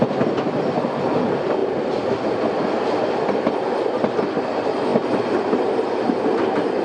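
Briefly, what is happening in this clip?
Coaches of a 750 mm narrow-gauge steam train running along the track, heard from inside a carriage: a steady rolling rattle with frequent irregular clicks from the wheels on the rails.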